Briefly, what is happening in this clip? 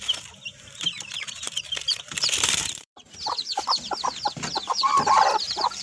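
Chicks peeping rapidly and continuously while a hen clucks to them.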